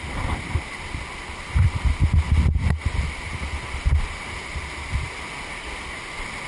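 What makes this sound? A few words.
river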